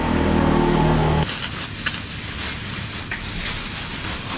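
A motor vehicle's engine running close by, cutting off abruptly about a second in. After that a steady rushing hiss with scattered crackles.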